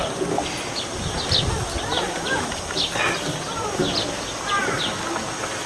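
Small birds chirping again and again in short, falling calls, over a faint murmur of people and a few footsteps on a wooden stage.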